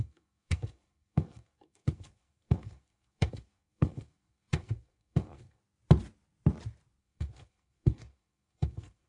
Footsteps Walking On Wooden Floor Medium Pace
Trainers, Sneakers, Quiet, Man, Shoes, Floor, Boots, Foley, Hard-Floor, Walk, High-Heels, Walking, Concrete, Wooden, Staggering, Woman, Footsteps, Hardwood-Floor, Trousers, medium-pace, Fabric, Clothing, Running, Heels, Wooden-Floor, Wood, medium-speed, Asphalt